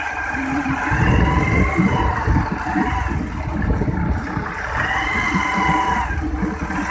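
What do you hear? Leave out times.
Motorbike engine running while riding along a dirt road, its pitch slowly rising and falling, over an irregular low rumble.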